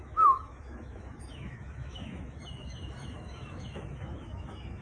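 Birds chirping: one short, louder call sliding down in pitch about half a second in, then faint, high, repeated chirps.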